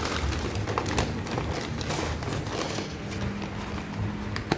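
Paper takeaway bag rustling and crinkling as food items are handled and pulled out of it, with a sharp click near the end.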